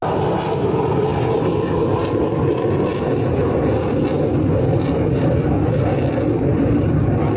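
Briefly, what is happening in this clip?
Loud, steady jet engine noise from the Surya Kiran team's BAE Hawk Mk132 trainers, each powered by a single Rolls-Royce Adour turbofan, as they move on the tarmac.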